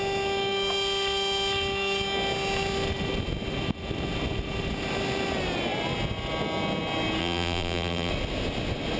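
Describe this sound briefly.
RC FPV plane's motor and propeller, heard from the camera on board, whining at a steady pitch.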